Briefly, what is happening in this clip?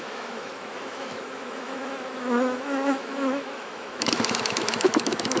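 Honeybees buzzing around an opened hive, with single bees flying close past and their pitch sliding up and down.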